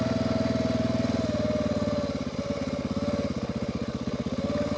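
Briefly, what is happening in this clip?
Dual-sport motorcycle engine running steadily as the bike rides up a road.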